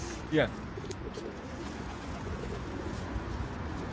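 A flock of feral pigeons cooing steadily.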